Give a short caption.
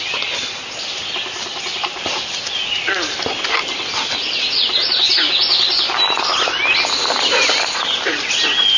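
Dawn chorus of many songbirds singing and calling at once, overlapping chirps, trills and whistles at peak breeding season in the northern woods.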